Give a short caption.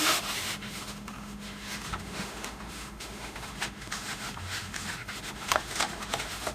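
Crinkling and rustling of a Schluter waterproofing membrane flashing being folded and pressed by hand around a linear shower drain.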